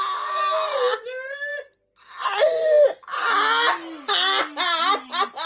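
A man wailing and shrieking in long, wavering, high-pitched cries, with a short break about one and a half seconds in, turning into quick repeated laughs in the last second or so.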